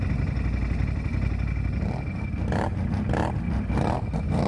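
Can-Am Outlander ATV engine running steadily under load while pushing through deep mud, with a thin high whine over it early on. From about two seconds in, a rhythmic swishing comes about every two-thirds of a second.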